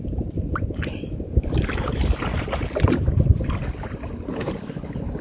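Gill net hauled by hand out of the water over a boat's side, with water splashing and dripping and small clicks of handling, over low wind rumble on the microphone.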